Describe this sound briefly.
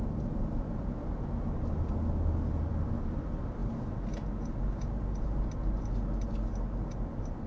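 Steady low rumble of car engine and tyre noise heard inside the cabin while driving at highway speed. An even ticking.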